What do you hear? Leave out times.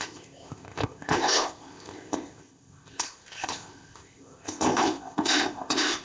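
Metal spoon scraping cooked tomato chutney out of a metal frying pan and knocking it into a steel mixer jar.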